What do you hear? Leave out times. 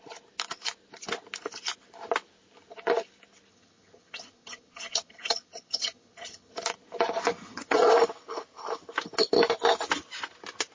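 Small wooden parts of a scroll-sawn model being handled: irregular light clicks, taps and scrapes of wood on wood and on the bench as panels are lifted off and fitted.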